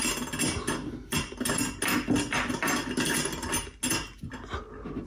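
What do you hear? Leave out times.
A metal wing nut being spun by hand up a threaded bolt, with the loose steel mounting plate of the Huanuo HNDS6 monitor stand rattling on the bolt.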